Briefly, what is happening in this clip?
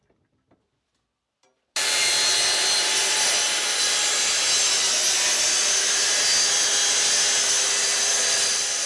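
Scattered clicks and knocks of wooden-handled parallel bar clamps being worked and handled.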